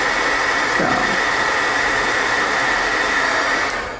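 Craft embossing heat gun blowing hot air onto a button to melt embossing powder: a steady rushing hiss with a high whine. Near the end it is switched off and runs down.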